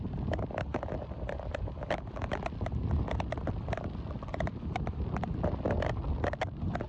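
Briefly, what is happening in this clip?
Heavy rain beating on a moving car and the microphone: a dense, irregular patter of sharp hits over the steady low rumble of the vehicle driving on a wet road.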